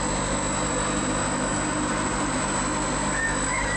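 Steady hum of electric air-pump motors aerating the fish tanks.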